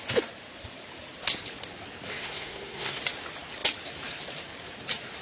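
Sharp, separate cracks, four or so spaced a second or more apart, over faint outdoor background noise.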